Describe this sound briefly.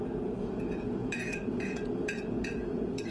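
Crockery and cutlery clinking lightly: a quick run of short, ringing clinks over a steady low hum.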